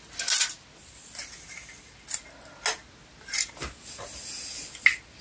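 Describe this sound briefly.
Scattered metallic clicks and taps of a ring spanner and other hand tools on the rocker arm and tappet adjuster of a stopped Honda CG125 single-cylinder engine, as the valve clearance is set.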